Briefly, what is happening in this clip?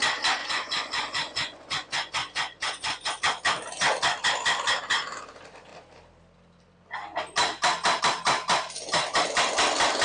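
Excavator-mounted hydraulic breaker hammering concrete in fast bursts of blows.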